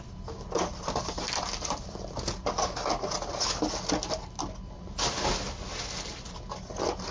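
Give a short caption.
Cellophane shrink wrap crinkling and tearing while cardboard trading-card boxes are handled, in irregular bursts of rustling with sharp clicks and knocks.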